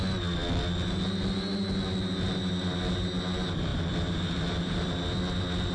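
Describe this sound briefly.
A quadcopter's four 2212 1000kv brushless motors spinning unbalanced propellers in flight, heard loud and close from a camera on the frame. They make a steady high whine over a low buzz, with brief rises in pitch a few times.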